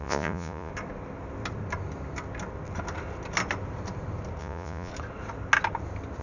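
Scattered light clicks and small metal clatter as the tape-library robot's gripper assembly is unscrewed and lifted free by hand, over a steady low hum.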